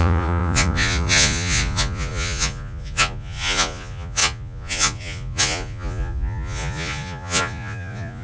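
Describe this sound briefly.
Hand tools working stony ground: a rake and a shovel scraping and clinking against rocks and gravel.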